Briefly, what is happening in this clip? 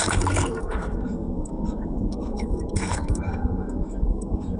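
Small fish being handled and unhooked from a lure: scattered clicks, scrapes and rattles of the hook and tackle.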